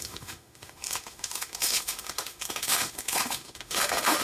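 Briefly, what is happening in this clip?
Foil wrapper of a Panini Mosaic football card pack crinkling and tearing as it is ripped open by hand. A few scattered rustles and taps come first.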